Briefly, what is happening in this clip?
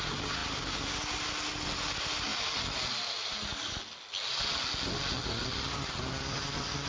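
Angle grinder with a sanding disc running and sanding a wooden block, its pitch wavering as it is pressed and eased.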